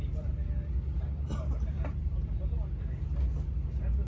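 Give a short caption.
Steady low rumble inside the passenger coach of a moving Vande Bharat electric train, with indistinct passenger voices in the background.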